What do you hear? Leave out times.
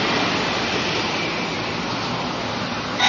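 Heavy cleaver chopping through chicken on a wooden log chopping block: about nine sharp single knocks, spaced irregularly. A rooster crows in the background.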